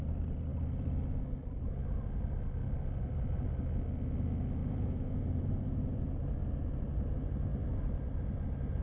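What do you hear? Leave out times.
Motorcycle engine running steadily as the bike is ridden, heard from on the bike.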